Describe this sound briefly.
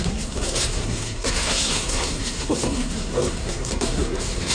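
Crepe paper rustling and crinkling as it is pleated and pressed by hand onto a papier-mâché piñata, in many small scratchy crackles.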